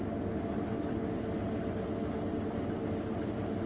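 New Holland CR8.80 combine harvester running under load while threshing, a steady engine and machinery drone heard inside the cab. A short tick comes just before the end.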